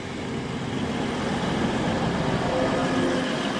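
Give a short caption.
Class 185 diesel multiple unit approaching and passing close by.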